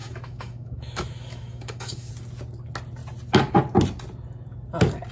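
Tarot cards being dealt and snapped down onto a desktop: three quick sharp snaps a little past halfway and one more about a second later, over a low steady hum.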